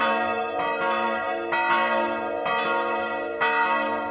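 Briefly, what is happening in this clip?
A peal of swinging bronze church bells, heard close up inside the belfry. The set is two 1952 Rincker bells and a 1759 Johann Peter Bach bell.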